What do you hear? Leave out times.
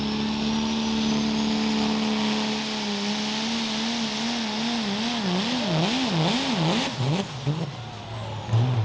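Super stock diesel pickup truck pulling a weighted sled at full throttle, its engine pitch climbing steadily.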